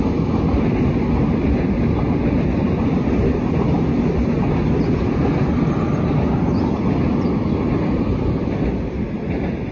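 An RER C electric commuter train passes on the line below, its steady running noise fading over the last couple of seconds as it draws away.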